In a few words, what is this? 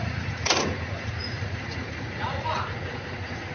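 click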